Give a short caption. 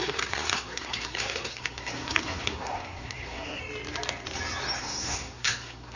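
Plastic zip-top bag crinkling and rustling in quick irregular crackles as it is handled and filled with cannoli filling for piping.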